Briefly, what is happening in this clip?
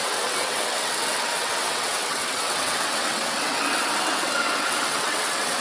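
Steady, loud rushing background noise of a shopping mall's indoor space, even throughout.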